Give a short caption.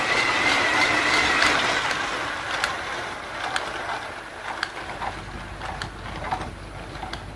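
Mould King Orient Express clamp-brick model steam locomotive and coaches running on plastic track.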